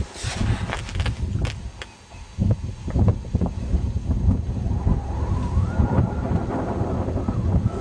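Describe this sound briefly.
Wind buffeting the microphone.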